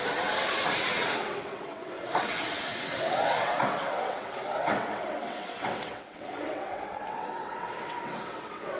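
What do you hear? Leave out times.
Jungheinrich EKS 110 electric order picker on the move, its drive motor whining up and down in pitch several times as it speeds up and slows.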